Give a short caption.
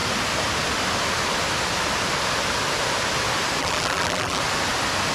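Steady rushing of a tiered waterfall and its cascades into pools, an even wash of falling water.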